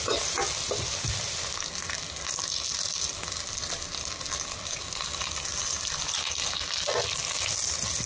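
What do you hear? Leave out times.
Sliced onions and garlic sizzling in hot oil in a stainless steel kadai, with a metal spoon scraping and clacking against the pan as it stirs.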